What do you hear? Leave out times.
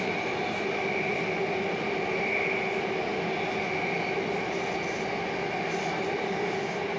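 Interior running noise of a C751C metro train in a tunnel: a steady rumble and rush of wheels on rail with a held traction-motor whine.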